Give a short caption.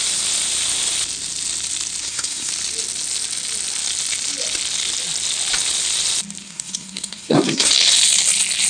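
Small whole fish frying in oil in a miniature steel pan.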